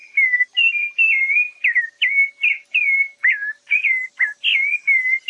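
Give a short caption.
Rufous-bellied thrush (sabiá-laranjeira) singing.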